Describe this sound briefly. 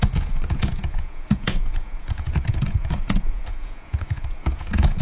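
Steady typing on a thin pantograph (scissor-switch) keyboard.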